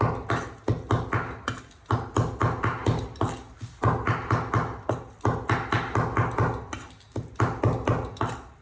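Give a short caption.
Steel cleaver mincing garlic into prahok fish paste on a wooden cutting board.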